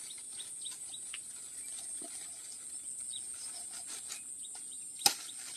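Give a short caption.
Steady high-pitched insect buzz with scattered clicks and two sharp knocks.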